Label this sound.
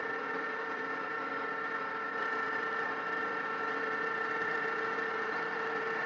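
factory machinery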